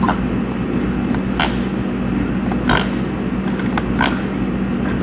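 Hand pump on a quart bottle of SAE 90 gear lube being worked, a short sound with each stroke, about one every second and a half, as gear oil is pumped into an outboard's lower unit through the bottom drain hole.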